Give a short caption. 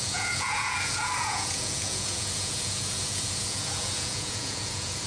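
Poultry calling in short bursts a few times, the last a quick run of several calls, over a steady hiss.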